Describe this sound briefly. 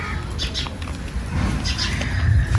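Rabbits chewing fresh green stems and leaves: irregular crisp crunching clicks.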